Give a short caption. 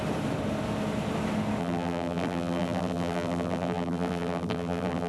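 Heavy diesel vehicle engines idling with a steady hum.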